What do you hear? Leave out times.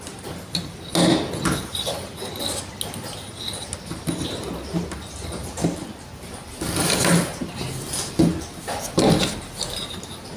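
Small plastic Minecraft toy figures clicking and knocking against each other and the tabletop as they are handled and their jointed parts and accessories are fitted on. The sound is a string of scattered clicks and rattles.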